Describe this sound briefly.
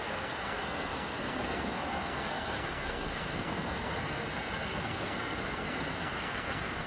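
Freight train of double-deck car-transporter wagons, hauled by an electric locomotive, passing through a station at speed.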